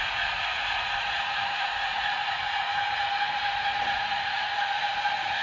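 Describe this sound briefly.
Piko BR 232 model diesel locomotive's sound decoder playing a steady diesel engine run through its small onboard speaker, mixed with the tank wagons' wheels rolling over the model track.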